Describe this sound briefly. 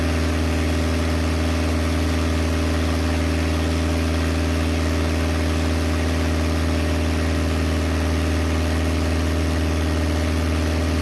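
Engine of a deck water pump running at a steady speed, with the hiss of a high-pressure water jet washing oyster seed shell overboard.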